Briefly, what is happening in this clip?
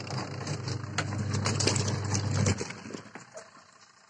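Top-loading washing machine agitating its wash.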